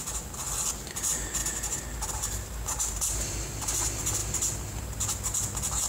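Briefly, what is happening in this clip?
Sharpie felt-tip marker writing on a paper legal pad.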